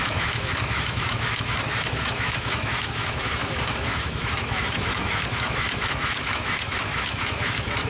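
Machinery running steadily with a fast, even clatter, about five beats a second, over a low rumble.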